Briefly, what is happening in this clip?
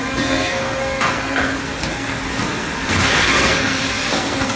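Steady multi-tone machinery hum from a powered-up Salvagnini P4 CNC panel bender, with a few short hissing noises.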